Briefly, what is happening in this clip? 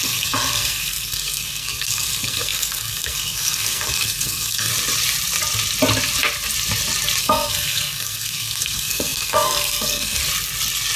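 Sliced onion and garlic sizzling in melted butter in a stainless steel saucepan, sautéing until translucent. A spatula stirs them, scraping and knocking against the pan with scattered sharp clicks, three of them much louder than the rest.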